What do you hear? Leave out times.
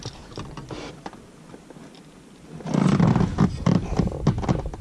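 Close handling noises: soft rustling and scraping.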